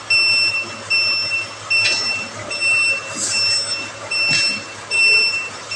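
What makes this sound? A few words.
reversing alarm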